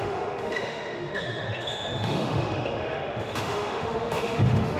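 Badminton rally in a reverberant sports hall: a few sharp smacks of racket strings on the shuttlecock, with short squeaks of court shoes on the floor. A heavy footstep thump near the end is the loudest sound.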